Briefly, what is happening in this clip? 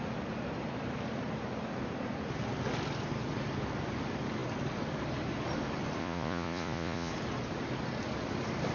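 Steady engine hum of a small tugboat pushing a barge, over harbour water and wind noise.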